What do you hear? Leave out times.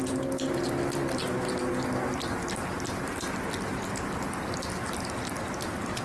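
An opossum eating yogurt, a steady run of small wet clicks and smacks from its mouth.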